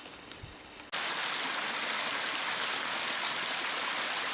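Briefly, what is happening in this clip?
Steady rushing hiss of running water.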